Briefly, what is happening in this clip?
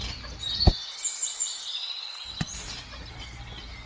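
Light clicks of plastic parts as a toy cultivator is clipped onto a toy tractor's hitch, over a low hum with bird chirps.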